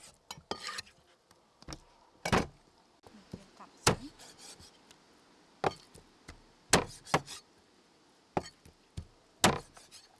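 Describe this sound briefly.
A cleaver chopping through raw chicken wings onto a thick wooden chopping block. There are about a dozen sharp chops at uneven gaps, with short pauses while the pieces are moved.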